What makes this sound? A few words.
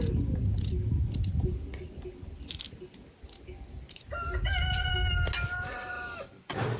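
rooster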